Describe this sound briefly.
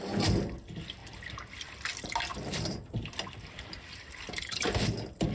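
Cabbage being shredded and rinsed.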